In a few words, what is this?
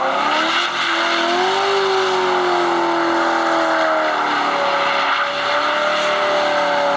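sports car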